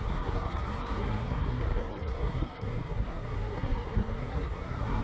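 Motorcycle running at road speed in traffic, its engine mixed with steady wind rumble on the microphone and the noise of surrounding cars.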